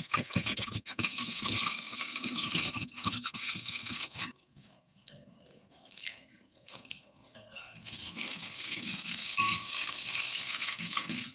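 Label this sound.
spoon stirring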